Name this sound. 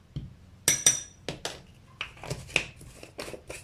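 spice jar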